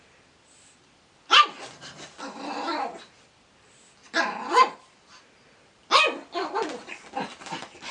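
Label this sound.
puppy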